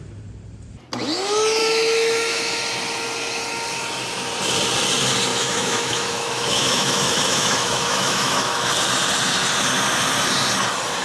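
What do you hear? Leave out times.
Milling machine spindle running as a twist drill bores a 3/8-inch pilot hole in the cast vise body.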